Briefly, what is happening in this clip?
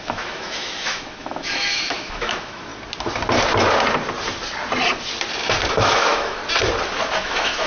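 Steel F-clamps and a bench vise being tightened and handled around a wooden mould.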